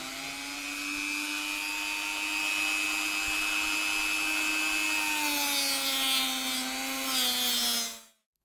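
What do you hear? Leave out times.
VonHaus corded rotary tool spinning up and running with a steady whine, its cotton buffing wheel polishing a stainless-steel Seiko 6309 watch case with fine compound for the final shine.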